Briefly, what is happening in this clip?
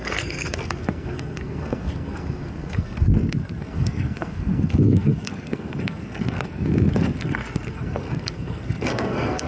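Footsteps on concrete with handling noise from a handheld camera being carried: scattered clicks and a few dull thumps.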